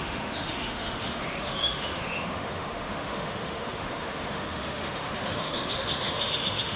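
A swollen, muddy river in flood rushing past with a steady noise, birds chirping over it, with a louder run of quick chirps from about four and a half seconds in. Near the end the river noise cuts out suddenly.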